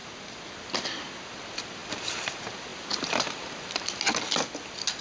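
Plastic Bakugan toy figures being handled and set down: one sharp click about half a second in, then a run of small clicks and taps near the end.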